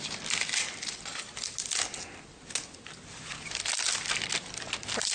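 Crisp napa cabbage leaves torn apart by hand, irregular snapping and crackling tears, the loudest about four seconds in.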